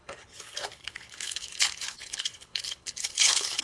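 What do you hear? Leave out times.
A foil pack of Panini Prizm football cards being torn open.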